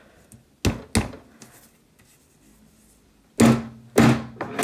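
Claw hammer striking a plastic earbud on a tabletop: two light taps about half a second in, then four harder blows about half a second apart near the end, each followed by a brief low ring.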